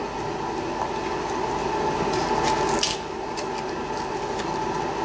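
A steady machine whir, with a few light taps and scrapes as fingers pry a thin stainless steel plate up off double-sided tape on a chipboard base. The clearest tap comes about three seconds in.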